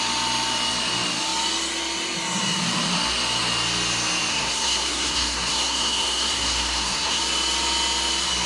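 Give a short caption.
G-Tech AirRAM Mk2 22-volt, 100-watt cordless upright vacuum cleaner switched on.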